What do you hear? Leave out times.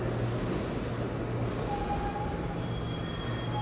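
New York City subway train moving through the station.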